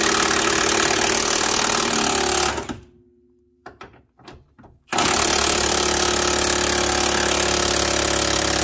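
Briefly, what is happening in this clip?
Impact wrench hammering at a 19 mm lower-arm pivot bolt in two long bursts, a few light clicks of the socket going on before them. The bolt does not come undone: it is seized, welded by rust into the bush sleeve.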